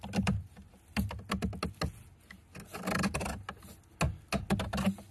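Utility knife blade scraping and shaving the inside of a white PVC glue-in pipe fitting, an irregular run of sharp scrapes and clicks. The blade is cleaning rough leftover pipe out of the socket so a new pipe can be pushed in further.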